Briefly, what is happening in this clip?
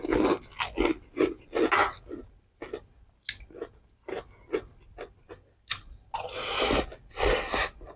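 A person chewing and crunching crisp food in irregular bursts with short pauses.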